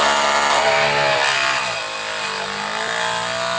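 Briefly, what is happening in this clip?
Homemade mini drill, a small DC motor in a PVC pipe, whining as it drills into a piece of wood. Its pitch sags and recovers as the bit is pressed in.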